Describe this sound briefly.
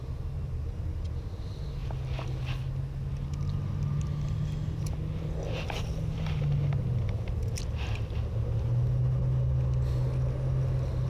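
Low, steady rumble of a motor vehicle engine running nearby, its pitch drifting slightly and slowly growing louder.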